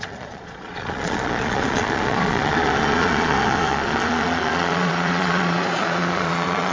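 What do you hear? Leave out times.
Kubota M6040 tractor's four-cylinder diesel engine running steadily while pulling a rotary tiller through the soil.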